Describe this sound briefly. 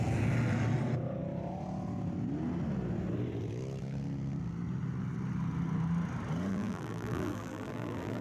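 Engines of lifted mud trucks and off-road vehicles running through a mud pit, with several rising and falling revs.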